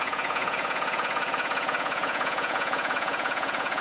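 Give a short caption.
Tractor engine idling steadily.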